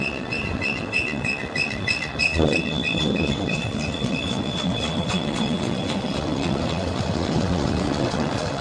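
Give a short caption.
Freight cars of a Union Pacific manifest train rolling past close by, mostly autoracks: a steady loud rumble of wheels on rail.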